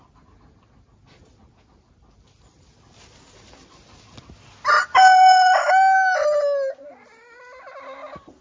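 A rooster crows once, starting about four and a half seconds in: a loud cock-a-doodle-doo of about two seconds that trails off into a quieter final note.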